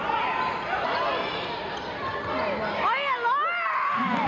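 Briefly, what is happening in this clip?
Live audio of a basketball game on a hardwood court: sneakers squeak in short rising-and-falling chirps as players cut and stop, the ball is dribbled, and players and crowd are heard talking and calling.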